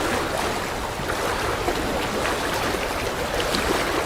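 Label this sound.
water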